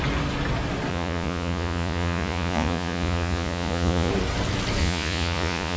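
Steady bubbling and rushing of water from the aerators in live-seafood tanks.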